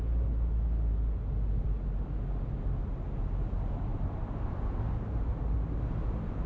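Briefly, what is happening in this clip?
A car driving: steady low engine and road rumble.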